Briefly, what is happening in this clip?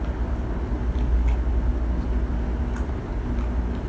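Close-miked chewing of fried chicken and french fries: irregular sharp crunches and mouth clicks, about ten of them, over a low steady hum.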